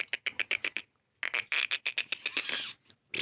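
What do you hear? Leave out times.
Black francolin calling.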